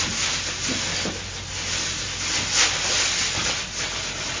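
A steady kitchen hiss that swells and fades every second or so, over a low steady hum.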